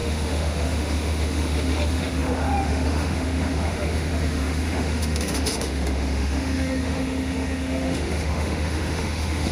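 Caterpillar hydraulic excavator's diesel engine running steadily at close range, a constant low hum, under the chatter of a large crowd of onlookers.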